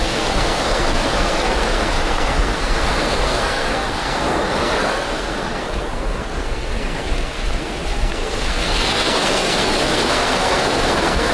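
Sea waves breaking and washing on a shingle beach, with a wave surging loudest about nine seconds in. Wind rumbles on the microphone underneath.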